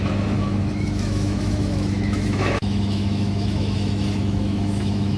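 Steady low machine hum with faint clicks over it, briefly dropping out just before two and a half seconds in.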